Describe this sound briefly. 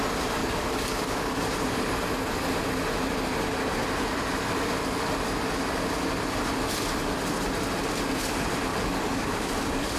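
Steady engine drone and road noise from inside a truck cab cruising at highway speed, the engine holding an even pitch without revving or shifting.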